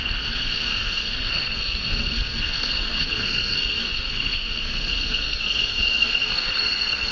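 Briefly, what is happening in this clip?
Mitsubishi F-15J fighters' twin turbofan jet engines at taxi power: a steady high-pitched turbine whine over a low rumble.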